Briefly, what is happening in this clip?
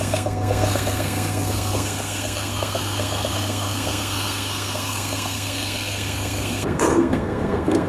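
Mini lathe motor running with a low hum while abrasive paper is held against the spinning steel Morse taper 2 shank, making a steady rubbing hiss as the freshly turned taper is polished.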